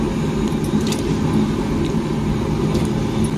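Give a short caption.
Pieces of country chicken dropped by hand into water in an aluminium pressure cooker, giving scattered splashes and light clinks over a steady low rumble.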